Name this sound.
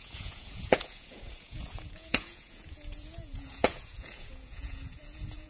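strikes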